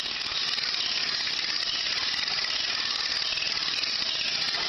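Cut-down car jack being cranked to raise a sawmill's saw head, its ratchet clicking in a fast, even run.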